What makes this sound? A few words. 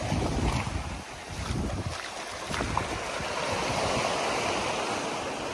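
ocean waves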